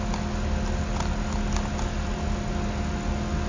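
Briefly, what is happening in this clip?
Steady electrical hum and hiss with a few scattered mouse clicks as points of a line are placed.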